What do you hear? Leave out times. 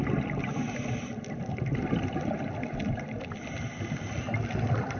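Scuba diver breathing through a regulator underwater.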